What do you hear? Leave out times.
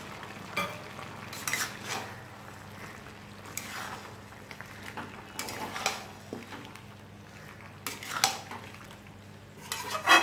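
A spatula stirring and scraping mutton around a kadhai, mixing in ginger-garlic paste and ground spices, with scattered scrapes and clinks against the pan.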